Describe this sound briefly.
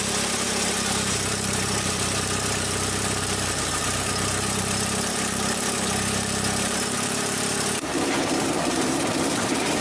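Honda H22 DOHC VTEC four-cylinder engine running at a fast, even idle.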